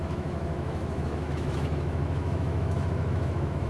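Inside a moving 2009 NABI 416.15 transit bus: its rear-mounted Caterpillar C13 diesel engine drones steadily, with road and body noise.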